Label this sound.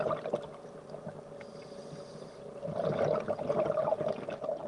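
scuba bubbles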